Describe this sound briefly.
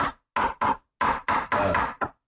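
Cleaver dicing mushrooms on a wooden cutting board.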